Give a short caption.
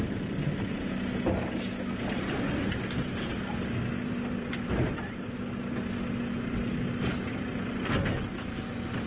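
Automated side-loader garbage truck running its engine at a steady speed while the hydraulic arm lifts and dumps a plastic polybin, with occasional knocks of the bin and arm.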